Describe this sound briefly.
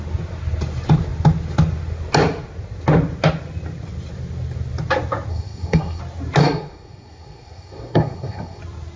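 Cleaver chopping raw goose on a thick wooden chopping block: about fifteen sharp strikes at irregular intervals, some in quick succession.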